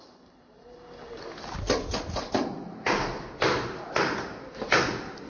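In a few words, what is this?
footsteps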